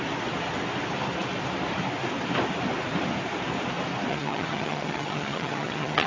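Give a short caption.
Steady rushing of a shallow stream running over rocks, with a couple of faint clicks.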